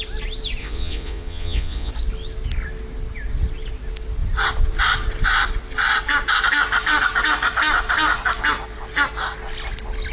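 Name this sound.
goose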